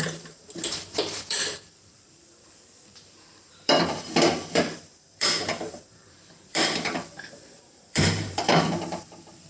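A stainless-steel cooking pot being handled on a gas stove: a series of short metallic clanks and knocks, with silent gaps between them.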